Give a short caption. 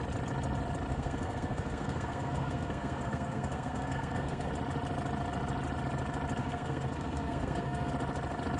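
Small fishing boat's engine running steadily while the boat moves across the water.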